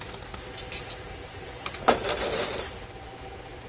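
A single sharp knock about two seconds in, then a brief scrape as garlic butter is scooped into a measuring cup. A steady low hum runs underneath.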